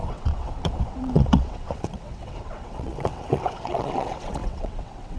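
Paddling a small boat through shallow water: water swishing and dripping off the paddle, with several sharp knocks against the hull.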